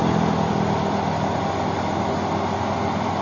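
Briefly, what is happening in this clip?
Diesel engine of a loaded Mitsubishi Fuso Canter dump truck labouring up a hill, its note rising and falling several times.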